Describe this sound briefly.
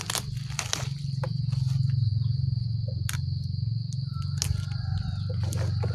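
A steady, high insect drone, with scattered clicks and crackles of leaves and stems being brushed and handled.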